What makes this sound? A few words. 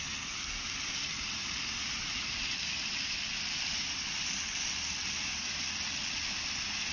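water fountain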